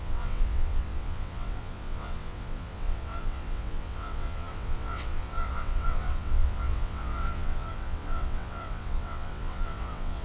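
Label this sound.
goose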